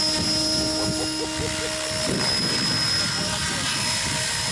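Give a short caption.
Radio-controlled model helicopter running low over the grass, its rotor and motor giving a steady drone with a high whine.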